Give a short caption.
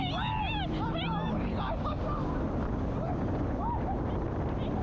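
Sea-Doo personal watercraft running at speed across a lake.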